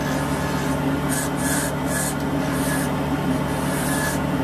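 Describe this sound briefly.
Wood lathe running with a steady hum while a hand-held turning chisel cuts a small spinning zelkova spindle, giving intermittent scraping, hissing cuts.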